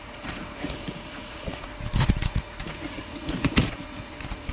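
Irregular knocks and rattles as a dirt bike's spoked rear wheel is handled and lined up in the swingarm for reinstallation, with a few louder clunks.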